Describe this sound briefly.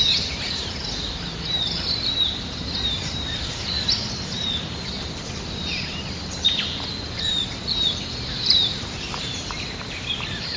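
Small birds chirping: many short, high chirps repeated over and over, over a steady low background noise.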